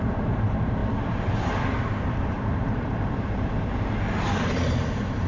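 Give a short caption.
Car driving through town, heard from inside: a steady mix of engine and tyre noise.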